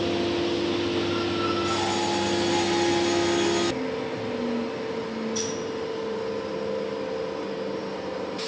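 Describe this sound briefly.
Pneumatic nailer firing repeatedly into melamine-faced particleboard.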